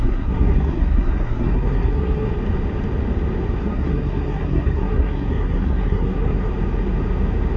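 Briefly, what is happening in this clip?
Diesel engines of a heavy-haul pull truck and push truck working steadily under a roughly 414,000 lb combined load as the convoy rolls slowly past: a constant low rumble with a faint steady whine above it.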